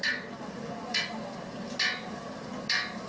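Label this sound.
ticking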